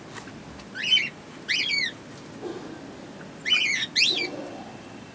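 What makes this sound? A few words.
bird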